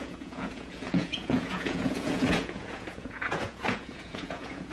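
Corrugated cardboard box being opened by hand: the lid and flaps scraping and rustling, with a few sharp knocks of cardboard.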